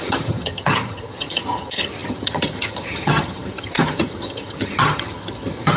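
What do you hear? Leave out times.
Light metallic clicks and clinks, about eight at uneven intervals, as a rear brake caliper and its bolts are handled and fitted by hand.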